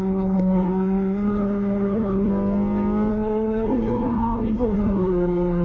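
Suzuki Swift rally car's four-cylinder engine heard from inside the cabin, running hard at high revs, its pitch climbing slowly and then dropping quickly about four seconds in as it shifts up a gear.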